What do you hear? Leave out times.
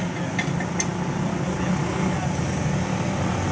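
Street traffic on a rain-wet road: a steady low engine hum.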